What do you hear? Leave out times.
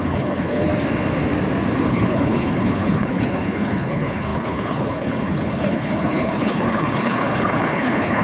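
Airbus A330-300 airliner with Rolls-Royce Trent 700 jet engines climbing away after takeoff.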